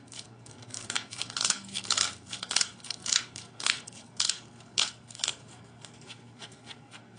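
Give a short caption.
Copper-tipped pressure flaker shearing the edge of an obsidian biface.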